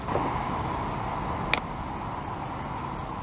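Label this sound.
fish splash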